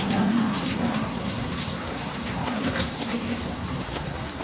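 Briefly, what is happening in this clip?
Newborn puppies squirming against each other on towels, with many small scattered clicks and soft rustles.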